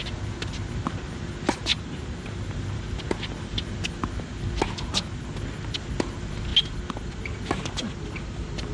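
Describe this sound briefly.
Tennis rally on a hard court.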